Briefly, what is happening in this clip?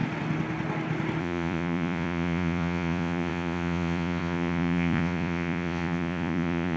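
Honda scooter's small engine running under way, mixed with a steady rush of wind and road noise.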